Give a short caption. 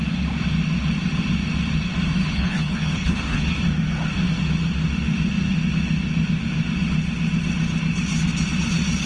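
Electric narrow-gauge Zentralbahn train running steadily along the track, heard from the driver's cab.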